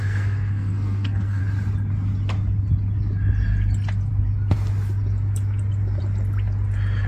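Water faintly gurgling and dripping around a flooding Lego boat as it sinks, with a few small sharp clicks, over a steady low hum.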